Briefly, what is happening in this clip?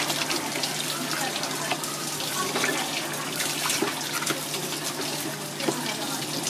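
Running water from a hose splashing over a fish and a wooden cutting board as the fish is rinsed and cleaned, with frequent small clicks and scrapes from hands and knife.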